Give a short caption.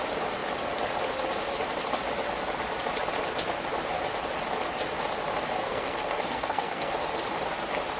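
Steady rain falling on trees and garden foliage, an even, unbroken hiss.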